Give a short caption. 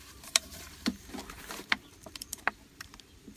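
Handling noise of a plastic bottle and a blue PVC pipe being fitted together by hand: irregular clicks, taps and crackles of plastic, a few of them louder knocks.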